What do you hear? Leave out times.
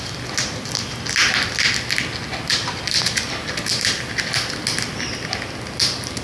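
American red squirrel gnawing an acorn.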